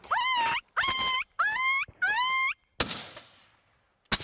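Four short, wavering yelps from a hunter calling in canines, each rising and then held high, followed by a rifle shot about three seconds in and a second shot near the end.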